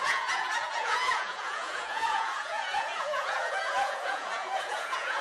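Several people laughing and shrieking at once, their voices overlapping without a break.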